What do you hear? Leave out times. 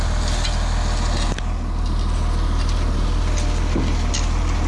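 Volvo motor grader's diesel engine running steadily under working load, with a whine that wavers in pitch, gravel scraping under the blade and a few sharp knocks.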